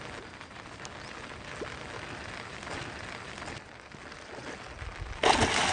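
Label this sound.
fish splashing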